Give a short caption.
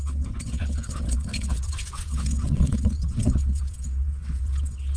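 Dogs and a person walking a forest trail: footsteps rustling and snapping through leaf litter and twigs, many small clicks and rustles.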